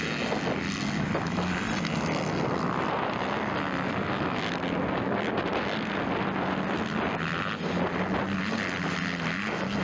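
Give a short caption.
MX2-class motocross bikes racing around the dirt track, their engines revving up and down as riders accelerate out of corners and over jumps.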